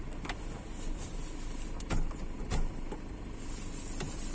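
Toyota Hilux 3.0 diesel engine running steadily, heard from inside the cab, with a few sharp clicks and knocks, loudest about two seconds in, as the driver engages four-wheel drive.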